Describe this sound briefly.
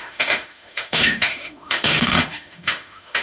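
Hand hammer striking an iron implement on a steel anvil block, about a dozen irregular blows. The hardest blows ring high and metallic.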